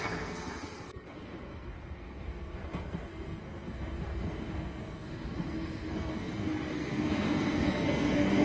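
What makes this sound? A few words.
train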